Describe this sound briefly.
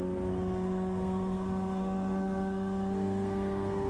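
Touring race car's engine heard from inside the cockpit, running hard at a steady high pitch.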